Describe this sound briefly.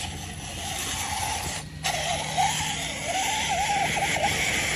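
Axial Wraith Spawn RC rock crawler climbing dirt and rock: its electric motor and gears whine, rising and falling with the throttle, over the scrabble of tyres on dirt and stones. A steady low hum runs under the first part.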